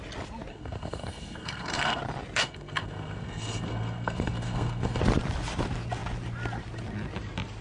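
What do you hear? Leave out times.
Scattered sharp clicks and small knocks of a bolt and metal fittings being handled while the bolt is worked into an awning arm's bracket.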